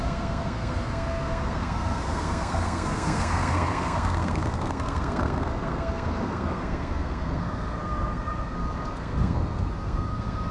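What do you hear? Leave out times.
Street traffic on a wet road: a steady low engine rumble.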